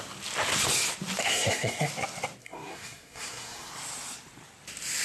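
Plastic packaging crinkling and rustling, with a quick run of knocks and thumps, as cats play in a sofa table's wrapping. The busiest, loudest part falls in the first two seconds, and a shorter rustle comes near the end.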